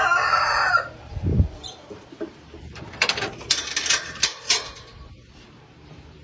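A rooster crows once, a pitched call lasting about a second and a half. A low thump follows about one and a half seconds in, then a metal chain rattles and clinks against a steel gate for a couple of seconds.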